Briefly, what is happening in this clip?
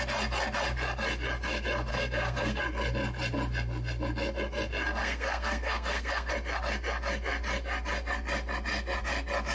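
Hand rasp filing a new wooden axe handle in quick, even back-and-forth strokes, thinning and shaping the wood where it meets the axe head.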